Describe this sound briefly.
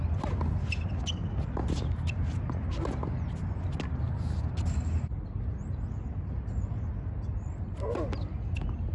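Tennis ball struck by racquets and bouncing on a hard court during a rally.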